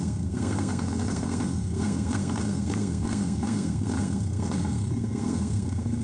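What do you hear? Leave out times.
Newly built, over-300cc, 70 mm-bore single-cylinder four-stroke engine of a modified Honda CG/Titan-based motorcycle running on its first start, throttle worked by hand. It runs loud and steady.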